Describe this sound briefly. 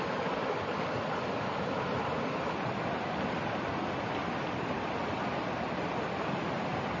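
Fast-flowing stream rushing over rocks in white-water rapids, a steady, even rush of water.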